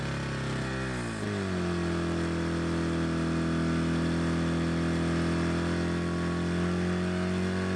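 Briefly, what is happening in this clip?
Portable fire pump engine running hard right after being started.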